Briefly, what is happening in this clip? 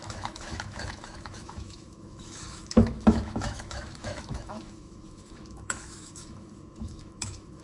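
A metal utensil stirring thick batter in a stainless steel mixing bowl, scraping and clinking against the bowl, with a few louder knocks of things set down on the counter, over a faint steady hum.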